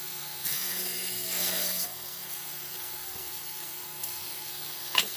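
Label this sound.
table saw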